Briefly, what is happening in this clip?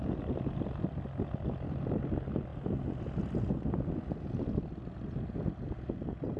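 Cessna 182 Skylane's single piston engine idling with a steady low drone as the plane taxis, half buried under heavy wind buffeting on the microphone.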